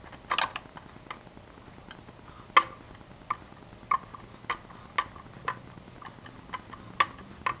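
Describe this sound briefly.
Screwdriver backing out the screw of a non-collapsible AR-15 buttstock.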